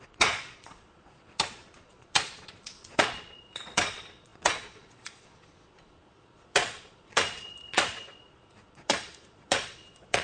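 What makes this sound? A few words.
chopping wood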